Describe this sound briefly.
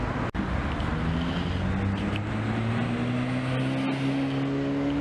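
Sports cars accelerating hard past the camera one after another, starting with a Lotus Elise pulling away. Each engine note climbs in pitch through the revs in several rising runs, and the sound breaks off sharply where one clip cuts to the next.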